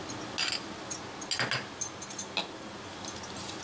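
Steel spoon clinking and scraping against a stainless steel bowl: a run of short, sharp metallic clinks, the loudest about one and a half seconds in.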